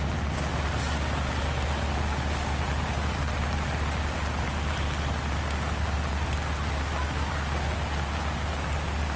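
Heavy rain pouring down onto the ground and tracks, a steady dense hiss, with a steady low rumble underneath.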